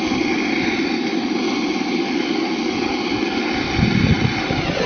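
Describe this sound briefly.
Gas blowtorch flame running with a steady roar, its tone sweeping down and back up several times as the torch moves. A few short low thumps of wind on the microphone.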